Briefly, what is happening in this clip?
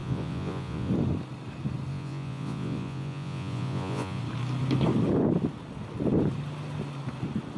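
Toyota Tacoma's engine running at low revs as the truck crawls over rocks, with a few sharp clicks from stones under its Toyo Open Country R/T tyres.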